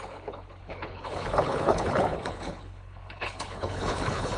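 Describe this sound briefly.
A bundle of logs hung from a Maxwald cable-logging carriage is winched along the skyline, its trailing ends scraping and crackling through the forest floor in uneven surges over a steady low hum.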